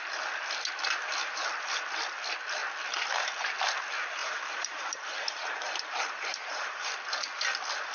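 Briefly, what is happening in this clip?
Mountain bike rolling along at speed: a steady rush of tyre and riding noise, broken by frequent sharp clicks and rattles from the bike.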